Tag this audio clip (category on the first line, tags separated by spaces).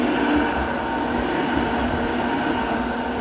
Soundscapes > Urban
tram traffic vehicle